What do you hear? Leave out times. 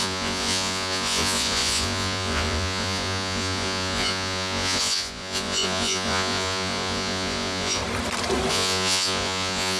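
Kitchen prep on a cutting board: scattered, irregular clicks and knocks as a head of cabbage is handled and cut.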